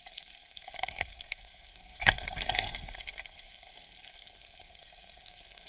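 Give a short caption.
Underwater ambience on a reef: a steady crackling hiss of many fine clicks.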